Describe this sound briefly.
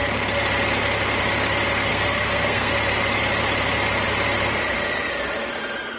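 2008 Caterpillar C13 inline-six diesel engine running steadily on a test stand, with a steady high whine over the engine note.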